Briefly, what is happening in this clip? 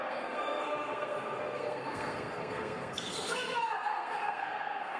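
Basketball game in an echoing sports hall: the ball bouncing as players dribble, with voices calling out across the court. Short squeaks are heard a few times.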